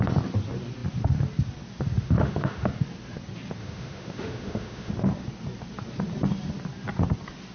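Handling noise on a microphone: about fifteen irregular low thumps and knocks, the loudest about two and a half and five seconds in.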